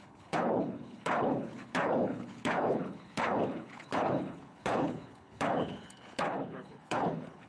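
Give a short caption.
Repeated blows of a firefighter's axe, its pike end driven into the sheet-metal hood of a Toyota sedan to crease the hood corner and fold it up for battery access.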